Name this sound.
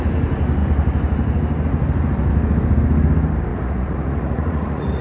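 traffic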